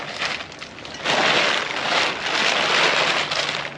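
Folded fabric of a Portal 8-person instant tent rustling and crinkling as it is handled and bundled up in the arms, getting louder about a second in.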